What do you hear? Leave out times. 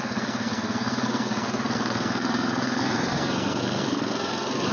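ATV engine running steadily while the quad is ridden along a trail, its note dipping briefly a few times as the throttle eases off.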